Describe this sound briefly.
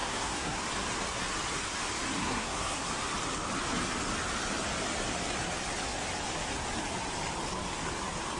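Howling wind.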